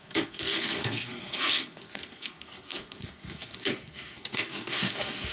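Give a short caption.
Cardboard box being opened by hand: flaps and paper rustling and scraping against the cardboard.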